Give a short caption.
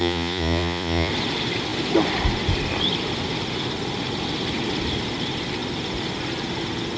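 Birds calling at a watering hole over a steady outdoor hiss: scattered calls early on.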